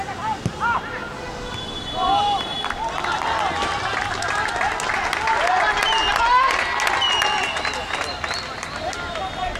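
Shouts and calls from players and a few onlookers at a football match. In the middle the shouting swells, with a quick run of claps, and peaks about six seconds in before easing off.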